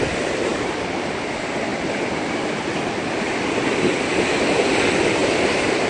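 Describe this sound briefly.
Ocean surf breaking on a beach with wind on the microphone.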